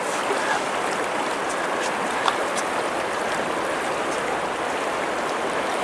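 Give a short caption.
Choppy river water lapping and splashing against a boat's hull, a steady rushing noise.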